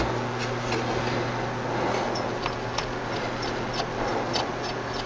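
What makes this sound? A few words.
cotton swab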